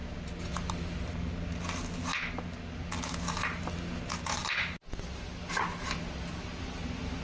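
Kitchen knife slicing a small onion and then a tomato on a wooden cutting board: scattered sharp knocks as the blade meets the board, over a steady low hum.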